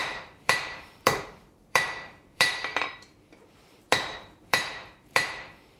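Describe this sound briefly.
Hand hammer striking red-hot steel bar on an anvil, drawing out a long taper.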